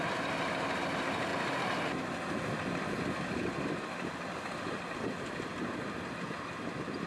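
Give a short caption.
Kubota DC-105X combine harvester working in a rice crop: its diesel engine and threshing machinery run with a steady hum.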